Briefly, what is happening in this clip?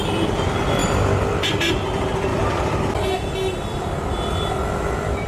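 Busy street traffic of auto-rickshaws, motorbikes, buses and cars running steadily, with frequent short high-pitched horn toots sounding throughout.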